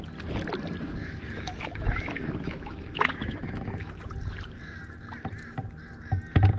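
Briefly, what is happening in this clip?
Kayak paddle strokes dipping and splashing in calm water, with a few sharper splashes or knocks standing out.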